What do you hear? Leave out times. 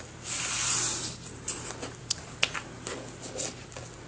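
Painted paper pages of an art journal turned and handled by hand.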